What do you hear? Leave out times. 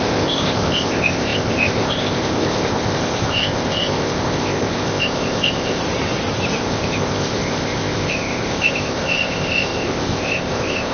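Outdoor ambience of scattered short bird chirps over a steady, high-pitched insect drone and an even hiss.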